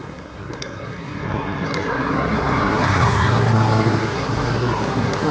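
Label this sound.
car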